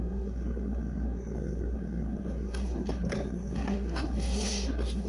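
Paper rustling and a few soft clicks as a picture book is handled and turned over, starting about three seconds in, over a steady low hum.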